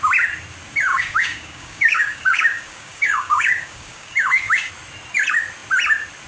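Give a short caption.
Hooded pitohui singing.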